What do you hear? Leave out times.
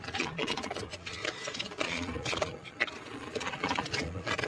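Hard plastic toys cracking and crunching under a car tyre in repeated clusters of snaps and crackles, over the car's engine running low.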